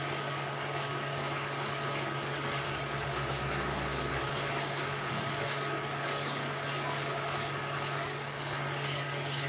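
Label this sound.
file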